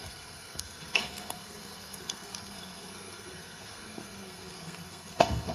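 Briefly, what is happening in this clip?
Chopped onions and mustard seeds frying in a stainless steel kadai, with a steady sizzle under a metal spoon that scrapes and clinks against the pan as they are stirred.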